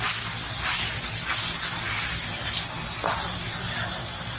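Outdoor insects keeping up a steady high-pitched drone, with soft rustling swishes about every half second and a single sharp click about three seconds in.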